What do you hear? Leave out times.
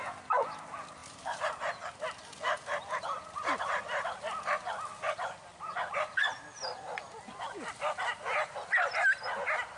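Hunting dogs barking and yelping.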